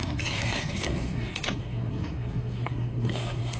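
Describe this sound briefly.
A small plastic snack packet being torn open and handled, with crinkling rustles and sharp clicks, over a steady low hum.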